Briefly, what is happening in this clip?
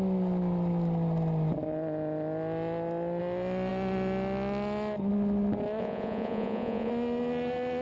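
Sport motorcycle engine at racing speed, heard from on board the bike: its pitch climbs and falls again and again with throttle and gear changes, with brief breaks at the shifts.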